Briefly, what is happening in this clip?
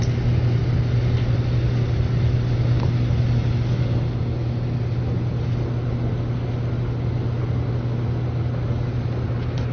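Steady low hum with a faint even hiss under it, unchanging throughout: room tone.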